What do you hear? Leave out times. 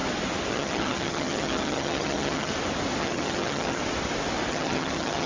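A large river waterfall and the whitewater rapids below it, rushing loudly and steadily.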